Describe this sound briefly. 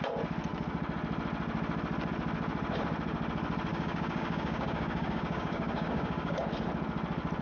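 Portable bandsaw mill's gas engine idling steadily while an oak log is rolled and set on the steel mill bed with a cant hook.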